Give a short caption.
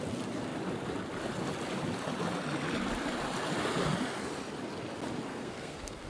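Sea waves washing and breaking over shoreline rocks, swelling and easing in surges.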